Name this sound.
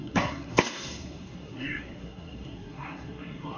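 softball bat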